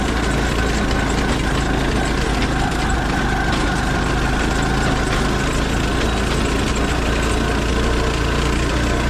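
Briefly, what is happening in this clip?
Off-road go-kart's small engine running steadily as it drives along a dirt trail.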